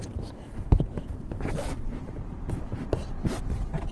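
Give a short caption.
Hands pressing and rubbing an adhesive-backed plastic light mount onto an inflatable dinghy's tube: irregular scuffing and rubbing with scattered light knocks.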